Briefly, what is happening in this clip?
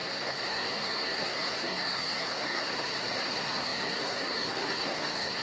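Steady chorus of insects, crickets among them, with a very fast high pulsing trill over a constant buzz.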